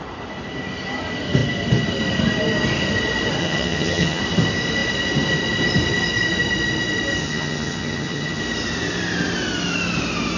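Metro-North M7A electric train pulling in and braking to a stop: a string of knocks as the wheels pass over rail joints, under a high whine in several tones that glides down in pitch as the train slows, near the end.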